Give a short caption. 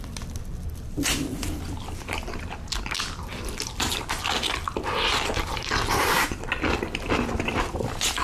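Whole napa cabbage kimchi being torn apart into long strips by gloved hands, heard close as a dense run of short wet, crisp crackles and rips. The kimchi is fresh and very crunchy.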